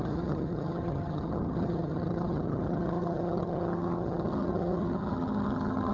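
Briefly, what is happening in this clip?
1998 Arctic Cat Thundercat 1000 snowmobile's three-cylinder two-stroke engine running at a steady cruising speed, its pitch drifting only slightly.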